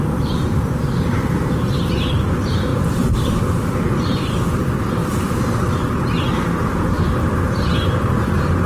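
Outdoor background noise with a short high chirp repeating roughly once a second, and a single dull thump about three and a half seconds in.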